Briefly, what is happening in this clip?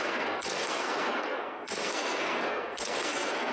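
Colt AR-15 A2 Sporter II semi-automatic rifle in .223 firing single paced shots at steel targets.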